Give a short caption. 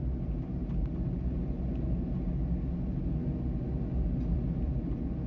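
Komatsu PC78US mini excavator's diesel engine running steadily, heard from the operator's cab.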